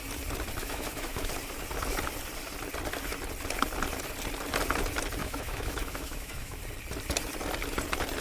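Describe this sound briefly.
Mountain bike rattling over rocks on a fast descent: a dense clatter of irregular knocks and clicks from the bike, with a steady low wind rumble on the microphone.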